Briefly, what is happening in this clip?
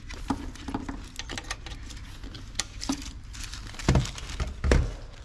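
Handling noises from hands working with equipment and packaging: scattered clicks, rustles and light knocks.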